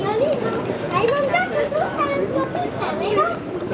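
Children's high voices calling out as they play, rising and falling in pitch, over a murmur of background chatter.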